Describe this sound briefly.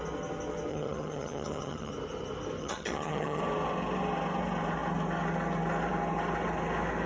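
L4-KhT2V spiral dough mixer running, its kneading drive and belt pulley making a steady whine with several tones.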